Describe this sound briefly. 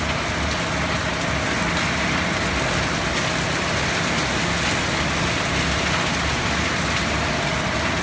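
Haitian XL200 rollover car wash machine running: its soft brushes spin against a car under water spray, giving a steady rain-like hiss. A faint steady machine hum runs underneath.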